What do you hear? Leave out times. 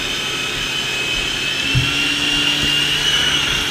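Radio-controlled model helicopter's motor and rotor running with a steady high-pitched whine.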